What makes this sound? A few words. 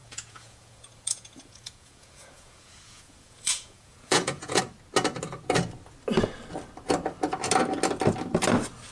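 drill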